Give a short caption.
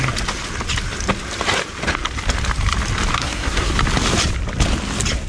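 Merida e160 electric mountain bike descending dirt singletrack: tyres rolling over dirt and leaf litter, with frequent clicks and knocks of the bike rattling over bumps. Wind buffets the camera microphone as a low rumble that swells and fades with speed.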